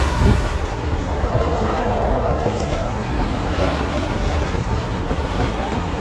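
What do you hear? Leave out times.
Wind buffeting the microphone over the steady wash of river water against the shore.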